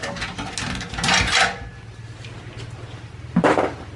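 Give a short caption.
Rustling and clicking as a small plastic power-switch and LED holder is handled and set down.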